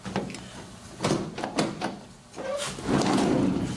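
Chevrolet Astro van's sliding side door being opened by its outside handle: a few clunks and clicks from the handle and latch, then the door rolling back along its track, the loudest part, near the end.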